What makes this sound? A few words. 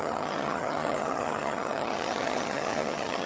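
blowtorch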